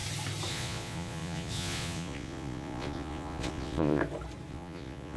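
Water poured from a bowl into a wok of frying pork adobo, splashing in for about the first two seconds. Then a metal ladle stirring in the steel wok, with a few light clicks and one sharp knock about four seconds in.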